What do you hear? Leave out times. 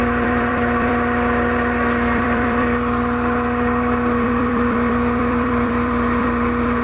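Commercial chili and spice pulveriser (hammer-mill grinder with cyclone blower) running steadily: a constant mechanical drone with a few fixed tones and no change in speed.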